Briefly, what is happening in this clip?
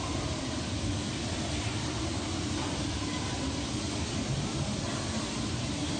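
Bumper cars driving around an arena: a steady, dense rumble of the cars rolling and running.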